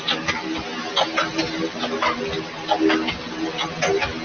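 Tarot cards being dealt and laid down on a table by hand: irregular light clicks and taps as cards are set down and slid into place.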